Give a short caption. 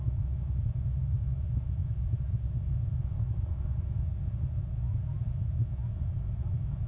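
Steady low rumble of wind buffeting an outdoor nest-camera microphone.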